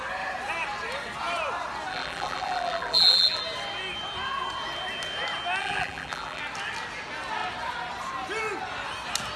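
Many overlapping voices of spectators calling out and talking across a large, echoing tournament hall, with two short high-pitched tones, one about three seconds in and one near the end.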